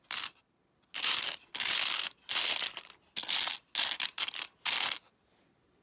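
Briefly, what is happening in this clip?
Old Philippine coins clinking and jingling as a finger stirs through a pile of them in a wooden box.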